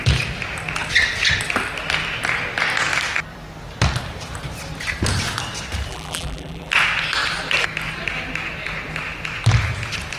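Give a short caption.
Table tennis rallies: the plastic ball clicking off the rackets and the table in quick back-and-forth exchanges, several points in a row, with voices shouting around the points.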